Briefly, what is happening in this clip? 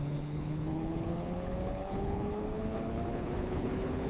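Kawasaki Z1000R inline-four motorcycle engine running under way at road speed, with wind rushing over the microphone.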